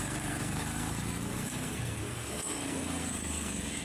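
A motor vehicle engine running steadily and slowly fading away, with a sharp click about two and a half seconds in.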